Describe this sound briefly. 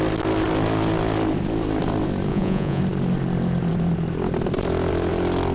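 Monkey bike's small engine running under way, its pitch climbing and falling several times as the throttle is opened and eased off.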